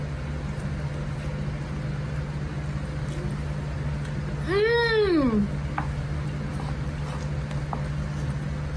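A single short voiced call about halfway through, rising and then falling in pitch over about a second, against a steady low room hum.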